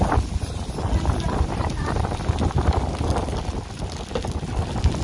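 Sausages, chicken and fish sizzling on a hot stainless-steel BBQ hotplate as cooking oil is poured over them, with wind buffeting the microphone.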